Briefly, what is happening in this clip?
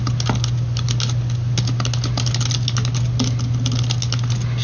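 Typing on a computer keyboard: an uneven run of quick key clicks over a steady low hum.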